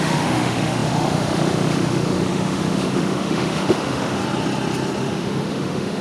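A steady low engine hum, unchanging throughout, with one short tick about three and a half seconds in.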